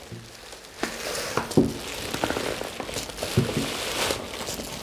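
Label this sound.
plastic packaging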